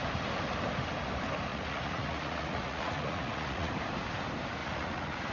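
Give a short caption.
Fountain water spilling over a series of low brick ledges into shallow pools: the steady rushing splash of small cascades.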